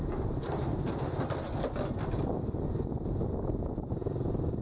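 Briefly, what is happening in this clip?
Small motorcycle engine running under way, loud and steady.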